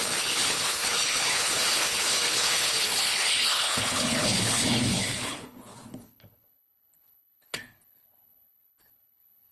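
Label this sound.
angle grinder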